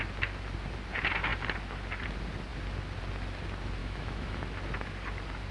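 A few sharp clacks from a manual office typewriter in the first two seconds, then only the steady hiss and low hum of an early sound-film soundtrack.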